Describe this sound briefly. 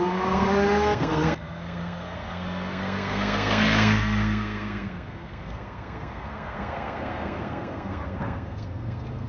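Ferrari F430's V8 revving hard as the car accelerates away.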